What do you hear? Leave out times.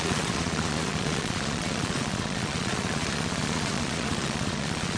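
Motorboat engine running steadily, with water rushing and churning past the hull.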